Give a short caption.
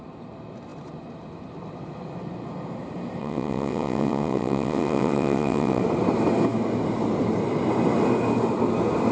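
Seibu New 2000 series ten-car electric commuter train approaching and running past at speed.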